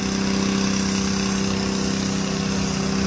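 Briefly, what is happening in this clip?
Small gas engine of a sealcoat spray rig running steadily at a constant speed, driving the pump that feeds the spray hose.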